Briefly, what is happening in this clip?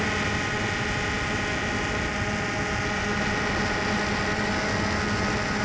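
A DJI Phantom 2 quadcopter's four electric motors and propellers whine steadily, heard close from the camera mounted on the drone.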